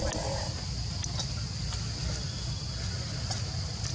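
Steady high-pitched insect drone with a low rumble underneath, broken by a few sharp clicks, the loudest about a third of a second in.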